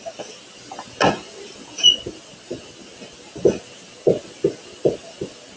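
Writing by hand on a board: short, irregular strokes a few tenths of a second apart, with one sharp click about a second in.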